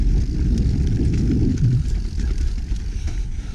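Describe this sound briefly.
A 2017 Specialized Stumpjumper mountain bike riding fast down a dirt singletrack: a steady low rumble of tyres on the trail and wind buffeting the camera microphone, with scattered light clicks and rattles from the bike.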